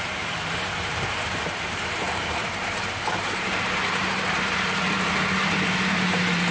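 N-scale model train running on the layout: a steady motor hum over the rolling hiss of wheels on track, growing louder in the second half as the train approaches, with one sharp click about three seconds in.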